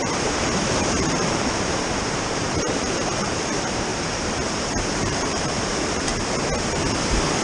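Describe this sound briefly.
Steady rushing of whitewater river rapids and waterfalls, heard from a kayak moving through the current.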